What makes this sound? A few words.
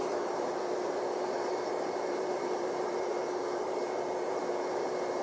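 CNC router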